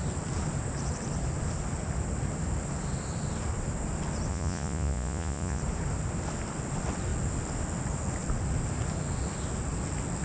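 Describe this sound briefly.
Insects trilling in one continuous high-pitched drone, with a few faint chirps and a steady low rumble underneath.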